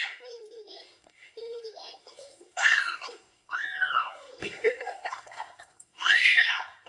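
A toddler girl giggling and squealing in about four high-pitched bursts, one of them sliding down in pitch.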